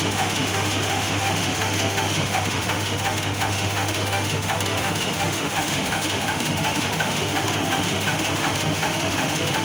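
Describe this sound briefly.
Surface-mount pick-and-place machine running.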